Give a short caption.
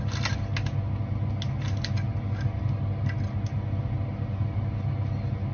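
Light, scattered clicks and ticks of metal tweezers against the iPod classic's internal parts as the headphone cable is worked into its connector, over a steady low hum.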